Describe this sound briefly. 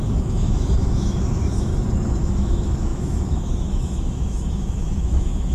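A car driving, heard from inside the cabin: a steady low rumble of engine and tyre noise on the road.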